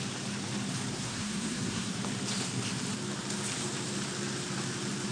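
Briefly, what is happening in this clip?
Canned ham slices sizzling on a flat-top griddle: a steady hiss over a low, steady hum.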